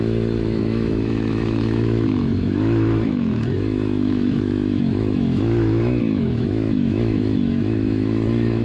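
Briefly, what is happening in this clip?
SSR pit bike single-cylinder four-stroke engines revving up and down again and again while riding, over a steadier low engine note.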